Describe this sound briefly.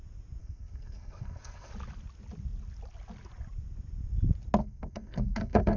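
Water splashing and knocking beside a kayak as a hooked fish is brought alongside and scooped into a landing net.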